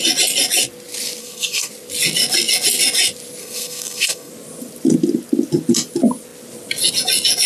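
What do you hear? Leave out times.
Scrubbing the freshly soldered laptop port board clean: about four short bursts of rapid back-and-forth rubbing strokes, with a few sharp taps between them.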